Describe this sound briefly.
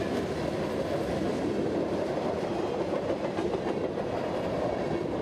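Loud, steady rumble of a freight train's covered hoppers and tank cars rolling past at speed, wheels clicking over the rail joints.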